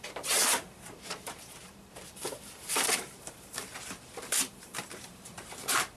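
Paper being torn by hand: four short, loud rips with lighter rustling between them.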